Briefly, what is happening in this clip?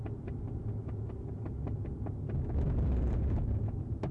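Steady low rumble and hum of a police patrol car's back-seat cabin, picked up by the in-car camera's microphone.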